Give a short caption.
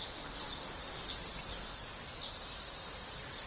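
Summer insects in open countryside.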